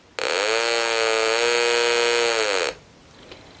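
Buzzy tone from a 555-timer audio oscillator through a small 8-ohm, 0.4 W speaker. It starts about a third of a second in, rises briefly in pitch, then holds steady until it cuts off near the three-second mark. It sounds because the antenna coupler is tuned off the null: the resistive bridge shows a mismatch, and the bridge voltage drives the oscillator.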